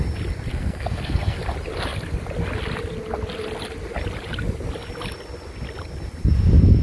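Wind buffeting the microphone, with small splashes of shallow water. The wind gets suddenly louder near the end.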